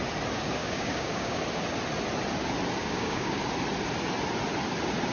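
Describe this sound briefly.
Flood-swollen creek rushing past in full spate, a steady, dense noise of fast muddy water.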